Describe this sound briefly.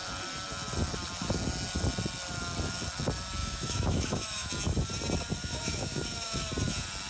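Handheld straight die grinder with a rotary burr cutting into limestone. Its motor whine dips and recovers in pitch as the bit bears into the stone, with irregular rasping scrapes of the burr against the rock.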